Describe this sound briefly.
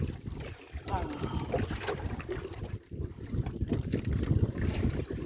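Wind buffeting the microphone over the wash of the sea.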